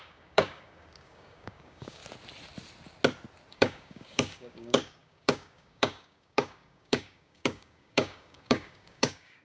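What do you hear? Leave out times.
Hatchet chopping into a standing tree trunk.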